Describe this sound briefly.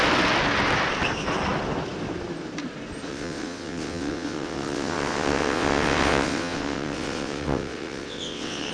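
Electric go-kart racing, heard from the driver's helmet: the motor's whine rises and falls in pitch with speed through the corners. Surges of rushing wind noise on the helmet microphone come and go over it.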